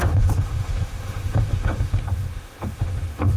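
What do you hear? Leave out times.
Kayak being paddled with a double-bladed paddle: blades dipping and pulling through the water with a series of short splashes and drips.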